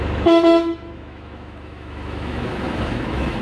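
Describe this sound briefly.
ACE hydra crane's diesel engine running steadily with a deep hum.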